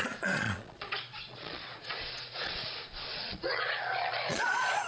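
A teenage boy screaming and yelling in a tantrum, with loud outbursts at the start and again near the end, heard through the played-back video's audio.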